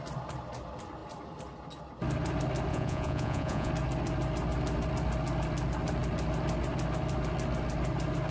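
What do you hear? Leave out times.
Small vintage Lorch lathe running, its spindle turning an end mill that cuts a slot in a brass nut.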